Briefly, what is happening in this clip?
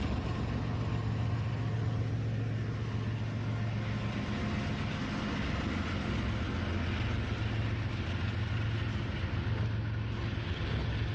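Freight train passing close by: diesel locomotives and freight cars rolling on the rails, with a steady low drone.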